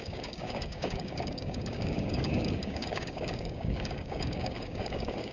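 Mountain bike rolling fast over a dirt trail: tyres on dirt and loose gravel with the bike rattling and clicking over the bumps, and one sharp knock about three and a half seconds in.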